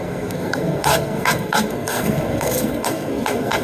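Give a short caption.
Metal spoon stirring minced garlic in a ceramic bowl.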